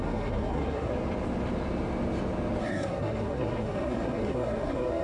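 Cummins ISL straight-six diesel of a Bustech ADi bus heard from the passenger cabin, running at a steady pitch while the bus is under way. A brief high tone sounds about halfway through.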